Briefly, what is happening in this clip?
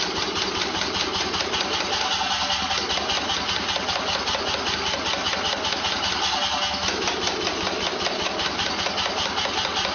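Power hammer pounding a red-hot steel bar between its dies in a rapid, even run of blows, over the steady hum of the machine.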